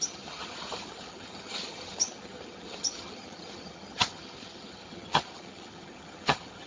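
Shovel blade striking the ground, three sharp chops about a second apart.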